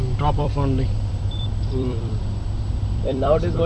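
Steady low rumble of a car driving, heard from inside the cabin, with people talking over it in snatches.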